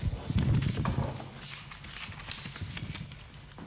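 A few soft, low knocks and thumps in the first second or so, then faint scattered clicks.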